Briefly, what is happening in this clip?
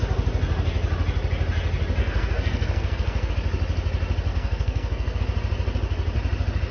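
Yamaha NMAX 125 scooter's single-cylinder engine idling steadily, a rapid even pulsing that does not change.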